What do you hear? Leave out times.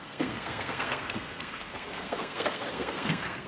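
Wind buffeting the microphone over the rush of sea water around a boat under way.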